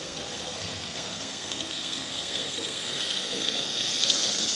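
H0 model train, an ESU V60 diesel locomotive with a steam locomotive coupled on, running along the track: a steady hissing rolling and motor noise that grows louder towards the end as it approaches.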